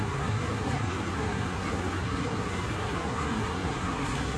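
Tractor engine running steadily at about 1,800 rpm under load, pulling a stalk chopper through standing sorghum, heard from inside the cab as an even low hum.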